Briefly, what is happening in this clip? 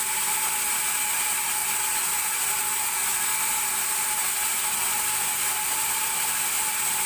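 Large vertical log bandsaw running steadily with no cutting: a constant machine hum and whine with several held tones and no change in pitch or load.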